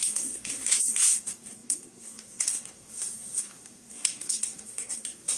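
Paper tissue being crumpled and rustled in the hands, a run of short, irregular crinkling sounds.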